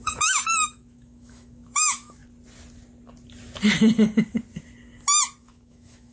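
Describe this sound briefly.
Squeaker in a plush duck toy squeezed in short rising-and-falling squeaks.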